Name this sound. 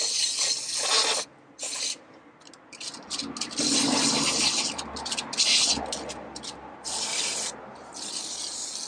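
spray can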